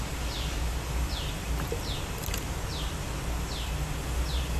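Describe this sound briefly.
Canned fish in tomato sauce emptied from the tin into a nonstick frying pan.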